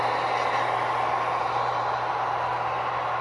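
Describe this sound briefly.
Simulated diesel locomotive engine sound from the Soundtraxx Tsunami sound decoders in HO scale locomotives, played through their small onboard speakers: a steady engine drone that slowly fades as the locomotives move away.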